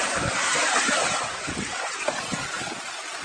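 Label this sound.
river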